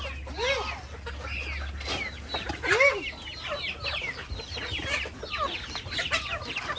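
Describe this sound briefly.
A flock of chickens clucking and calling.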